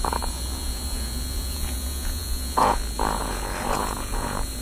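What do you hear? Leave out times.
Norpro battery-powered handheld mixer wand running with a low steady hum while it stirs e-liquid in a small bottle, with a few light clicks of the whisk against the bottle.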